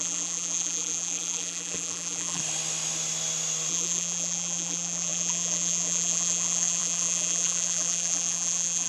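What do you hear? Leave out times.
Small remote-control toy helicopter flying, its electric motor and rotor giving a steady high-pitched whine over a low hum.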